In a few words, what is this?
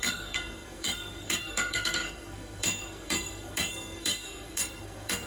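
hammer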